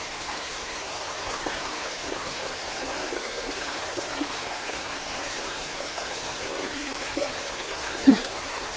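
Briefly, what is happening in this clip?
Small waterfall trickling and splashing into a rocky pool, a steady rushing hiss with light gurgles.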